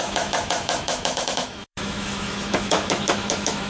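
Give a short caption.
Small hammer tapping wooden dowels into drilled holes in wooden half-lap joints.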